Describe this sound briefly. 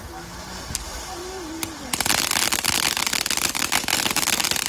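Ground fountain fireworks spraying sparks with a dense, loud crackle.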